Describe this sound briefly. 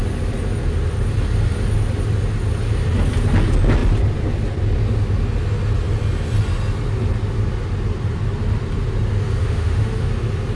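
Excavator's diesel engine running steadily and loud, heard from inside the operator's cab, with a few clunks as the machine works.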